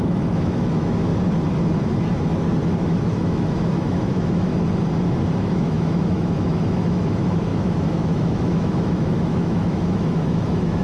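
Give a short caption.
Cockpit noise of a Cessna P210 Silver Eagle in flight: its Rolls-Royce turboprop engine and propeller give a steady deep drone with a faint, steady high whine, over the rush of airflow.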